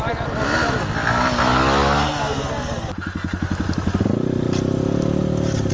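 Motorcycle engines running and being revved ahead of a burnout. The pitch rises and falls in the first half, then holds steady and louder from about three and a half seconds in.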